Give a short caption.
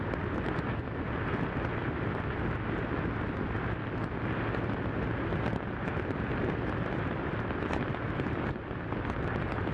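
Wind rushing and buffeting over an action camera's microphone on a moving motorcycle, with the steady drone of the Yamaha TDM's parallel-twin engine underneath at a constant cruising speed.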